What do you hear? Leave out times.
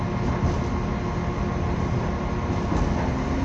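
A passenger train running along the line, heard from aboard: a steady rumble of wheels on track, with faint whining tones that now and then slowly rise and fall.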